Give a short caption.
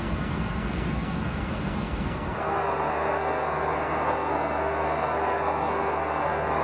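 Steady hum and rushing noise of a stationary TGV EuroDuplex at an underground platform, its auxiliary equipment and ventilation running.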